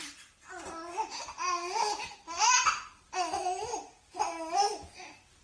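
A young infant babbling and cooing in a string of about six short high-pitched calls, each rising and falling in pitch, about one a second.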